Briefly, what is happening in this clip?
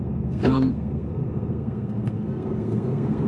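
A lorry's diesel engine drones inside the cab.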